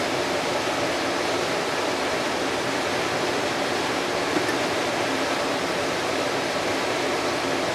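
Steady, even hiss of background noise at a constant level, with a faint click about four and a half seconds in.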